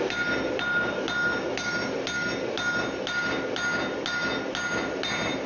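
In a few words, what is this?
blacksmith hammer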